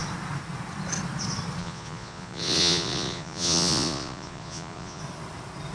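Two short breathy snorts close to the microphone, about a second apart, over a steady low hum.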